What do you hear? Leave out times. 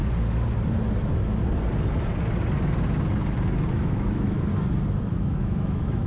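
Steady motor-traffic and road noise while cycling along a busy street.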